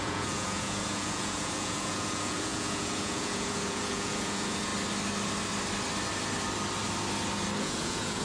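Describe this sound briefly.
Wood-Mizer LT70 band sawmill running steadily on its diesel engine as the band blade saws a poplar cant.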